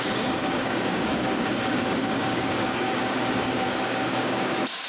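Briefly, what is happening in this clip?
Hurco TM8i CNC lathe humming steadily with a few steady tones.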